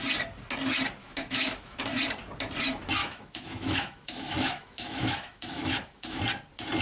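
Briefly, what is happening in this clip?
Angle grinder grinding the rusty steel head of a 7 lb sledgehammer, a steady grinding noise.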